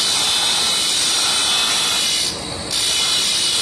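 Thin cut-off disc on a pulley-driven spindle grinding into a steel vise jaw, a loud hissing grind. It breaks off briefly about two and a half seconds in, then grinds again for about a second before stopping.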